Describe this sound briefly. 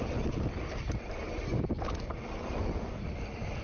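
Mountain bike descending a dirt trail at speed: steady wind buffeting on the microphone mixed with knobby tyres rolling on dirt, with a few sharp knocks and rattles from the bike going over bumps.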